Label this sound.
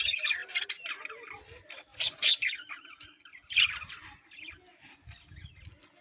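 budgie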